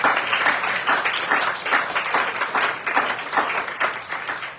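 Audience applauding: many hands clapping at once in a dense, steady patter, easing off slightly near the end.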